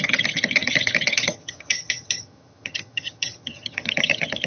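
A fork stirring chia seeds in milk in a glass bowl: quick clinks and scrapes of the tines against the glass. The clinking is rapid for the first second and a half, thins to scattered ticks with a short lull midway, then picks up more faintly.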